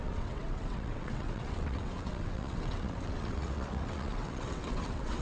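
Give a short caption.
Steady city street noise of road traffic, with a deep, constant rumble underneath.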